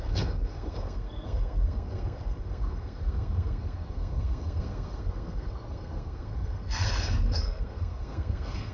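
Freight train of hopper cars rolling across an elevated bridge overhead, a steady low rumble of wheels on rail. About six and a half seconds in comes a short, louder, harsher burst of noise.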